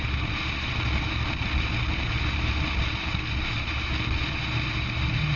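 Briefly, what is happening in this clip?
V8 Supercar's V8 engine under race load, heard from a camera mounted on the car's outside, with heavy wind noise on the microphone.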